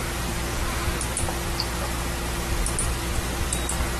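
Several faint, short clicks of a computer being operated, mostly in close pairs, over a low steady hum; they come as the presentation is advanced to the next slide.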